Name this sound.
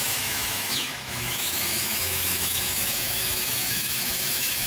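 circular saw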